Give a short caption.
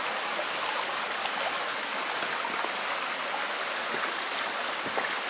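Steady rush of a mountain stream.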